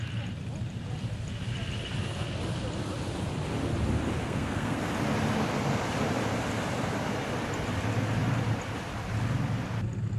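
Off-road 4x4 engine running low and steady at the water's edge, under a loud rushing noise that swells in the middle and drops away sharply about nine and a half seconds in.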